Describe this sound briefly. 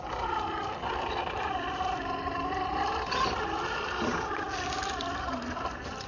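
Whine of an RC crawler's Hobbywing Fusion 1800kv brushless motor and drivetrain, its pitch rising and falling as the throttle is worked, with a few sharp clicks along the way.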